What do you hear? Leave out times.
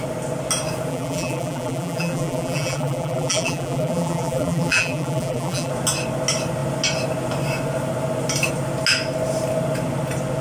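Metal ladle clinking and scraping in a small frying pan as nuts are stirred and tossed, with scattered sharp knocks.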